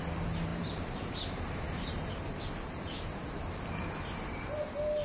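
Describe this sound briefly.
Steady, high-pitched chorus of insects, such as cicadas or crickets, running unbroken.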